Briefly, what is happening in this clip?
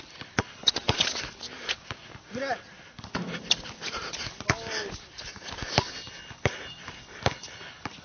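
A basketball being dribbled on a hard court: a long run of sharp, quick bounces at an uneven pace, with a few short vocal sounds between them.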